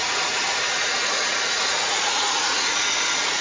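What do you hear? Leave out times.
Two pet dryers running together, one of them a floor-standing blower with a hose, giving a steady rushing blow while a dog is dried.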